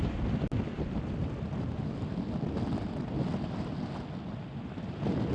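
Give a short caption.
Strong gusting wind buffeting the microphone: a heavy, unbroken low rush.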